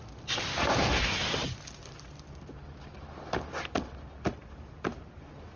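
A fire extinguisher sprays in one burst lasting just over a second, then a shoe stamps four times on a charred, burning cardboard box.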